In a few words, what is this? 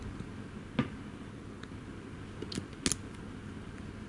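lock pick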